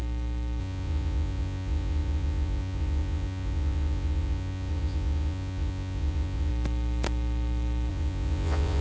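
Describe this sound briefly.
Loud, steady electrical mains hum with a stack of evenly spaced tones, unchanging throughout, with a few faint clicks.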